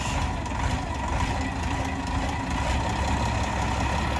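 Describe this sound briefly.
Wheel loader's diesel engine running steadily.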